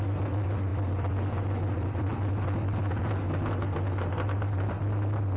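Twin-turbo race engine of a 1980 Camaro idling loudly and steadily shortly after being restarted, with 80 pounds of oil pressure showing.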